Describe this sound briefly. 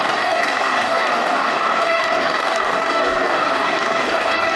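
Medical helicopter coming in to land low overhead.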